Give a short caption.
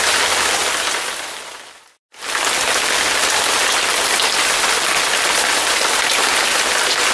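Hard rain falling steadily, a dense hiss with fine drop ticks.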